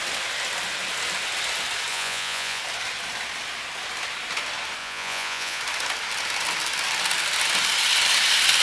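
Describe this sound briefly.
HO-scale model hyrail truck on a Stanton power drive with brass gears running along the track pulling a string of hopper cars: a steady motor-and-gear whir with a dense ticking of wheels on the rails.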